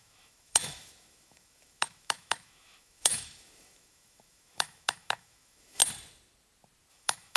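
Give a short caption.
A 1000 g club hammer striking a steel splitting iron set on a stone sett. The blows are light and steady, metal on metal with a high ring: two or three quick taps.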